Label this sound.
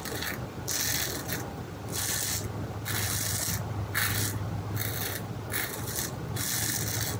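safety razor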